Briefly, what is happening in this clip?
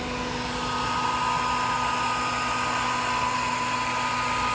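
Swiitol 18-watt diode laser engraver running a job.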